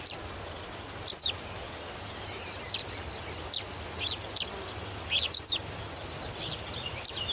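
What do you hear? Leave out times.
Small birds chirping: thin, high, short notes, mostly falling in pitch, repeated irregularly over a faint background.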